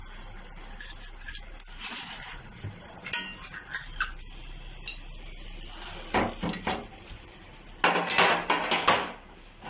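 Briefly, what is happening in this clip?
Metal utensil clinking and knocking against a stainless steel pot while fried cannoli shells are lifted out of the oil.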